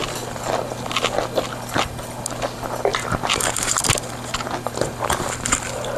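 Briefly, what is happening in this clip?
Close-miked chewing of a crispy fried egg roll: the wrapper crunching and crackling between the teeth in irregular bites, with wet mouth sounds.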